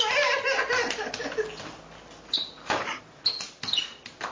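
A high, wavering wail lasting about a second and a half, then scattered knocks and taps from a scuffle on the ground, with a few short high squeaks.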